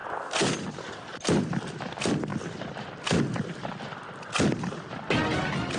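A 12.7 mm Kord heavy machine gun fired by hand: about six loud shots, roughly a second apart, each trailing off into an echo.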